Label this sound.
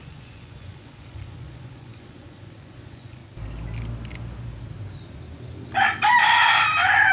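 rooster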